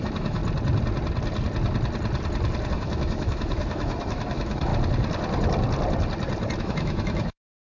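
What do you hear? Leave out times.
Small outboard motor running steadily, pushing the skiff through the water, with a few brief swells.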